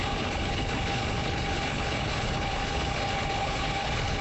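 Steady road and wind noise with engine hum, picked up by a vehicle-mounted camera travelling along a wet street. A thin, steady whine sits above it.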